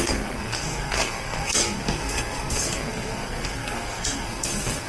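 Cards being laid down and slid across a wooden tabletop: a handful of short, soft swishes and light taps, the clearest about two seconds in.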